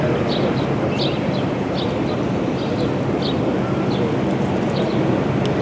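A steady low mechanical hum, with short high bird chirps every half second or so; the siren is not sounding.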